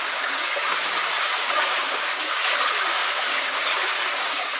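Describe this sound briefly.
Water running through narrow stone-lined town canals, a steady rushing babble.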